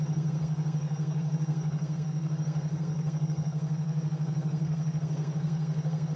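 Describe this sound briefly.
Synix 7kg front-loading washing machine on its final spin: a loud, steady hum from the spinning drum and motor, with a steady high whine above it.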